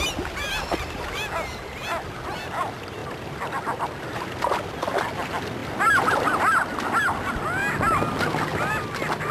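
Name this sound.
bird flock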